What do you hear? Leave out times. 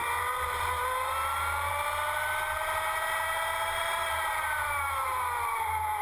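Onboard sound of the SGT FE11 Formula Student electric race car: a high-pitched drive whine that rises and falls again and again as the car speeds up and slows for corners, over a low rumble of wind and tyres.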